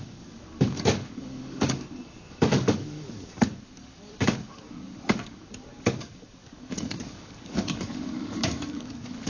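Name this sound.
wooden pole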